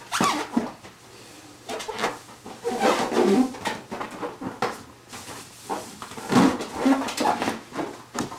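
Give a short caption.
Inflated latex balloons being rubbed dry with cloth towels: irregular rubbery squeaks and towel rustling.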